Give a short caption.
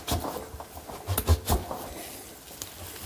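Hand-scrubbing the rubber door seal of a front-load washing machine.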